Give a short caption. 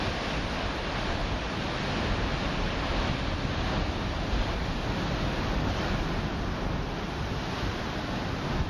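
Sea swell surging and churning through a rock arch.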